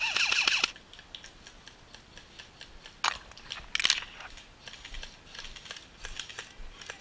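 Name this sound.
airsoft gun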